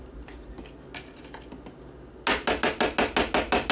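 Hand-turned spice mill grinding: a rapid, even run of sharp ratcheting clicks, about seven or eight a second, starting a little past halfway after a quiet stretch with a few faint knocks.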